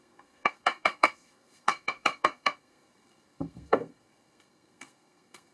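Light, quick taps of a rubber mallet on a plaster plate mould, four and then five in two short runs, to break the suction that holds the shrinking greenware plate to the mould. A duller knock follows just before the midpoint, then a couple of faint ticks.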